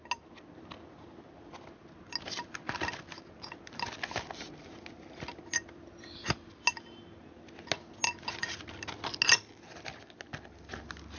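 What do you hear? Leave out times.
A cobbler's hand tools clicking, tapping and scraping against a shoe in irregular strokes.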